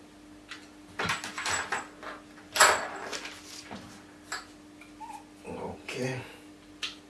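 Wooden flat-pack furniture parts being handled on the floor: scrapes and clatter of wood, loudest just after the halfway point, with some low muttering near the end over a faint steady hum.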